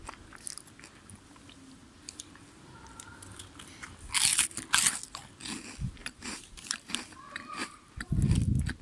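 A crisp strawberry cream wafer being bitten and chewed close to the microphone: sharp crunches and small crackles, with a loud run of crunching about four seconds in and a burst of low thuds near the end.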